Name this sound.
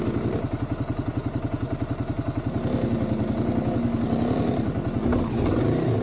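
dirt bike engine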